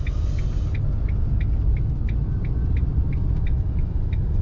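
Camper van engine and tyre rumble heard from inside the cab while driving slowly, with a light, regular ticking about three times a second.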